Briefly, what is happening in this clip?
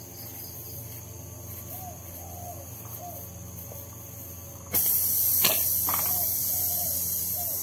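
Steady cricket chirring, with scattered small clicks and taps from the tyre-repair tools.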